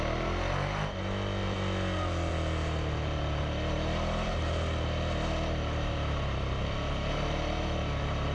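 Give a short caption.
Big V-twin adventure motorcycles riding, engine note rising and falling as they accelerate and ease off through bends.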